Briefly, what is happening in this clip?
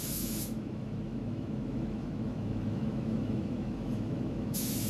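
Hiss of a gravity-feed automotive spray gun over a steady low hum of spray-booth ventilation.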